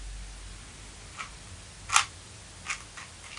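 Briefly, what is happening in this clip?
A 4x4 puzzle cube being turned by hand, its layers clicking one turn at a time in faint, separate clicks at an uneven pace while it is scrambled, with a few soft rustles of hands on the cube.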